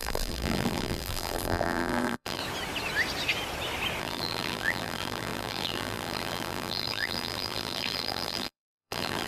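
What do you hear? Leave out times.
A cow mooing, two long low calls. After a sudden cut comes a quieter stretch of scattered short high bird chirps.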